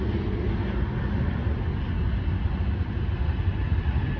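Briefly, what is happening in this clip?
Jet airliner engines on the runway.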